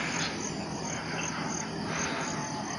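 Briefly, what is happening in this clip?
Crickets and other insects chirping steadily: a rapid high-pitched pulsing trill.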